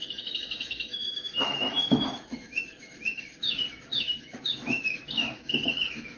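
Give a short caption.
A small bird chirping and tweeting over and over in quick, short, up-and-down calls, with a few light knocks or scuffs among them.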